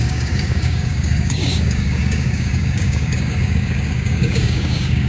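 Steady low engine hum with no change in pitch or level.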